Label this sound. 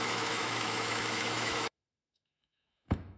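belt grinder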